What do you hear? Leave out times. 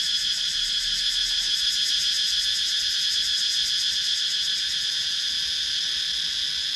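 Cicadas singing: a continuous high-pitched insect drone with a fast pulse, holding steady throughout.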